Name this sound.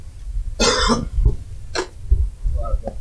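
cough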